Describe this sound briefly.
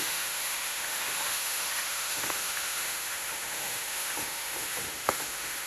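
Raw chicken pieces sizzling steadily in hot herb-infused olive oil in a large aluminium pot, a rain-like hiss. A few sharp knocks come from the wooden spoon turning the pieces.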